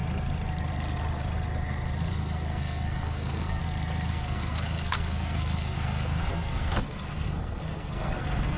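Mercury outboard motor on a small aluminium boat running steadily, a low hum under a wash of water and wind noise. Two sharp clicks come about five and seven seconds in, and after the second one the engine's low hum drops away to a weaker note.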